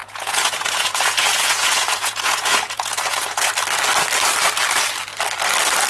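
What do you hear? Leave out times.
Clear plastic bags crinkling and rustling as they are handled and opened, with the small plastic packets of diamond-painting drills pulled out and shuffled.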